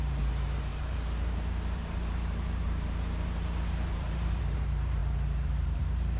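Pressure washer running steadily: a constant hiss of water spray over a low, even engine drone.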